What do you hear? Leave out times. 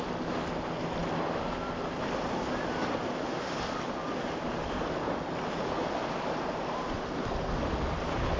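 Outboard-powered center-console boats running hard through choppy surf, a steady engine drone over the noise of breaking waves, with wind buffeting the microphone.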